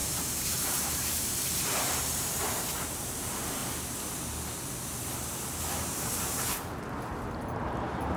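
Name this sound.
garden hose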